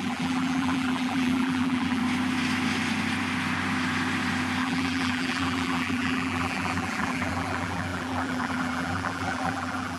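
A vehicle engine running steadily, a low even drone with a faint rushing noise over it, fading out near the end.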